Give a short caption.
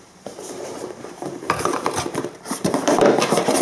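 Cardboard box packaging and paper being handled.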